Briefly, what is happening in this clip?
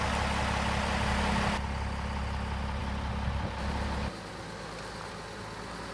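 Scania LS 111 truck's 11-litre straight-six diesel running steadily. Its level and tone change abruptly several times.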